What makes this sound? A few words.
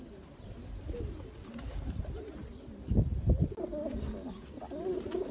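pigeon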